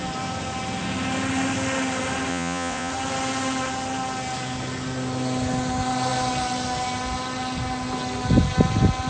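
RC airboat's motor and air propeller running at a steady pitch, swelling a little as the boat moves across the water. A few low thumps close together near the end.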